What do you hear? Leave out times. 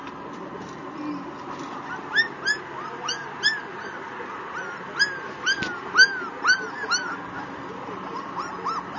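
Month-old Pakistani Bully puppies whimpering.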